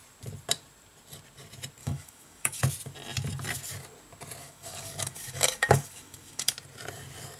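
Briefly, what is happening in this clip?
Metal hand tool scraping and tapping on the bare frame of a Samsung Galaxy J7 (2016) smartphone, in irregular short scrapes and clicks, as the surface under the display is cleaned.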